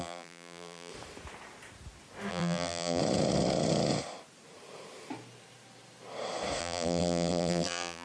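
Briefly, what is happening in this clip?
A man snoring.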